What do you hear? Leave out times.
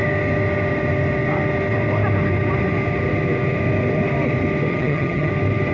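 Steady hum and rushing air inside the cabin of a Bombardier CRJ-200 regional jet parked at the gate, before the engines are started. Several steady tones sit over the air hiss and a low rumble.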